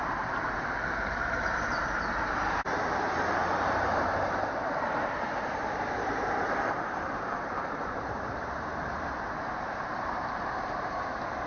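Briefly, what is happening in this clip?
Steady road traffic noise from a stream of cars and vans passing on a busy street. A low rumble comes and goes underneath.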